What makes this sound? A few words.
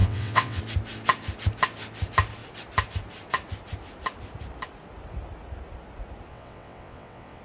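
ticks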